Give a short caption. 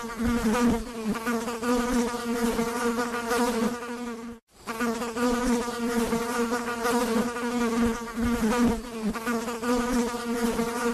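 Fly buzzing: a steady, low wingbeat hum with many overtones and a slight waver in pitch.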